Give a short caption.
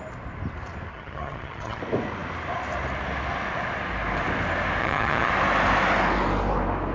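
A car driving past on a paved road.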